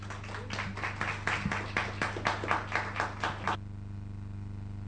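People clapping in applause, sharp claps in quick succession that cut off suddenly a little under four seconds in. A steady low hum runs underneath.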